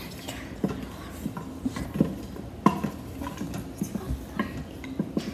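A wooden spatula stirring whole spices in oil and ghee in an Instant Pot's stainless steel inner pot, scraping and knocking against the pot in irregular taps, with one sharper knock about two and a half seconds in.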